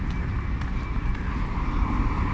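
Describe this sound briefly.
Steady city road traffic, a continuous low rumble of passing cars and trucks.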